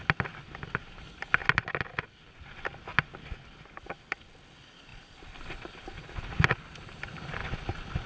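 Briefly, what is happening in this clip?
Mountain bike riding downhill over a dirt and rock trail: tyres rolling over dirt and stones, with frequent sharp knocks and rattles from the bike over bumps.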